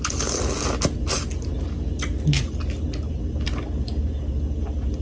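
Boiled crawfish being peeled and eaten by hand: shells cracking and crackling, with chewing. A short burst of crackle comes near the start, then scattered small sharp cracks and clicks.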